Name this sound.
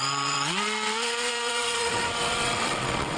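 electric RC plane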